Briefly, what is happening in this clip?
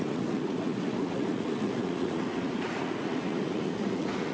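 Water churning and bubbling hard in the stainless steel tank of a QX-22 bubble washing machine as air is blown up through it to wash jujubes: a steady, even rushing noise.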